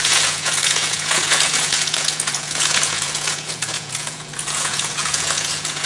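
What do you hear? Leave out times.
Aluminium foil crinkled and crumpled by hand.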